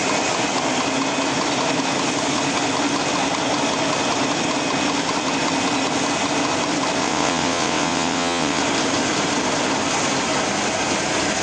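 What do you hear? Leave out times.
Automated bottled-water line running: a rotary labelling machine wrapping labels onto plastic water bottles, a loud, steady mechanical din with a constant hum and a thin high whine.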